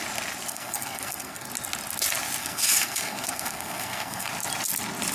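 Wood being split open by hand: irregular small cracks and crackles of splintering wood, with a couple of sharper snaps.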